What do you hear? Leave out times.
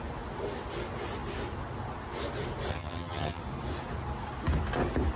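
Paintbrush bristles scrubbing paint onto a canvas in short rasping strokes.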